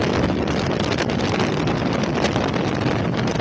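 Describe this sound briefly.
KTM 1290 Super Adventure's V-twin engine running steadily at road speed, with heavy wind buffeting on the microphone.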